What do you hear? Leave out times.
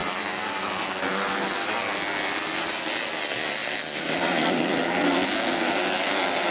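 Several racing motorcycle engines revving and running as the bikes ride a dirt track, their pitch rising and falling with the throttle.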